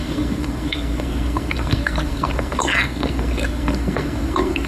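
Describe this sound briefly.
A person drinking soda from a glass bottle.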